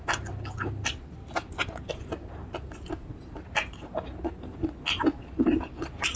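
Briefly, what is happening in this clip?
Close-miked chewing and mouth smacking of a person eating fish curry with rice.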